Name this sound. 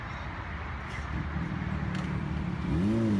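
motorcycle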